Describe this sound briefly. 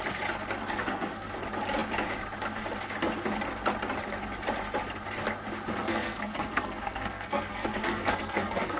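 Ice being ground in an ice-grinding machine: a continuous dense rattle of many fast strokes over a steady low hum.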